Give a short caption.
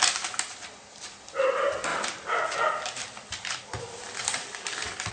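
Butter paper crinkling and rustling as paratha dough is pressed out by hand and rolled with a wooden rolling pin on a marble board, giving many short, sharp crackles and taps. A few short pitched sounds come in the background.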